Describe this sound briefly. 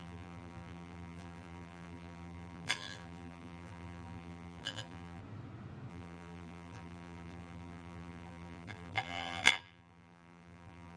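A metal spoon clinking against ceramic plates as diced potatoes are scooped and served. There are a few separate sharp clinks.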